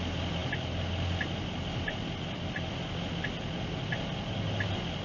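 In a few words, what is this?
turn signal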